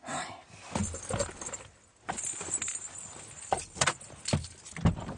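Bunch of keys jangling, with a string of sharp clicks and knocks as they are handled in a car.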